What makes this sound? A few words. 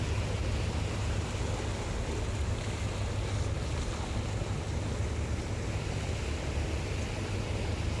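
ocean waves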